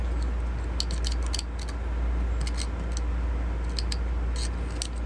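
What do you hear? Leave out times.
Small shells of freshwater crabs (talangka) cracking and clicking as they are pulled apart by hand over a plate, with scattered light taps and scrapes on the plate. A steady low hum runs underneath.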